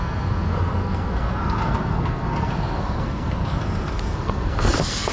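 City street traffic: a steady low rumble of cars passing through an intersection. A brief burst of hiss comes about four and a half seconds in.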